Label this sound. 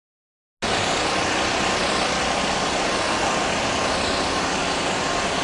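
ambient noise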